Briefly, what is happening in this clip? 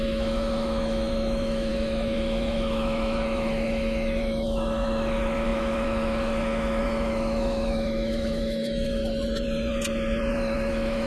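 A small electric fan or blower motor spins up.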